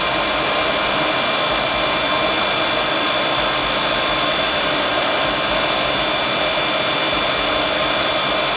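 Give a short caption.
Running machinery gives off a steady whine and hiss.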